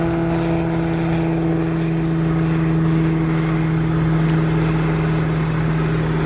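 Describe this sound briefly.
Engine of a light single-engine tug plane running at full power as it tows a glider off the airfield and into the climb: a steady drone.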